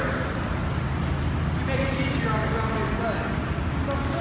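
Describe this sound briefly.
Indistinct talking over a steady low hum.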